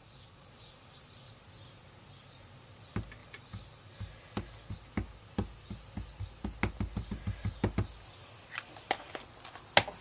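A rubber stamp tapped repeatedly onto an ink pad to ink it: a run of soft taps about four a second for some five seconds, then a few sharper knocks near the end.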